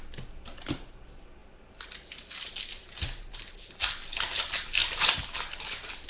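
Clear plastic trading-card sleeve crinkling and crackling as hands work cards in and out of it. The crinkling grows busier about one and a half seconds in, with a few soft knocks of cards against the table.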